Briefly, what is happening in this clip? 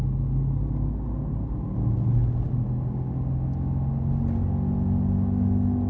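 Inside a moving car's cabin: a steady low humming drone, the 'mmm' sound, over the road noise, with a few small clicks. It comes from the rear left wheel, which the mechanic takes for a worn rear wheel bearing.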